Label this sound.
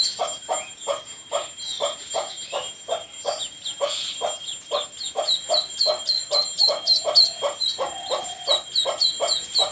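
duckling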